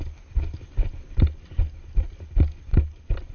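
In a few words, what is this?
footsteps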